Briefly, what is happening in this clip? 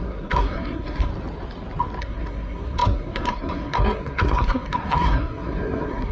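Irregular mechanical clicks and knocks over a steady low rumble, with a faint steady tone throughout: a bicycle and its mounted camera rattling while riding.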